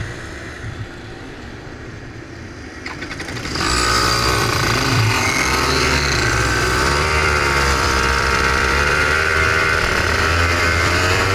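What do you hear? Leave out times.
Rotax Max 125 cc two-stroke kart engine heard from onboard the kart.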